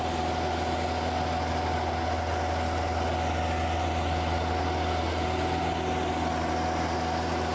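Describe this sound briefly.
Diesel engine of an INOVA UNIVIB seismic vibrator truck running steadily.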